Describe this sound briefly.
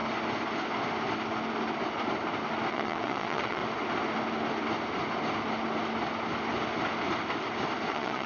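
Mobile rock-crushing plant, a jaw crusher feeding a cone crusher, running steadily under load: a continuous rattle and grinding of stone through the crushers and conveyors over the even drone of their diesel engines, with one steady hum throughout.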